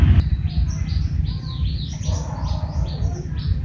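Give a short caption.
Small birds chirping.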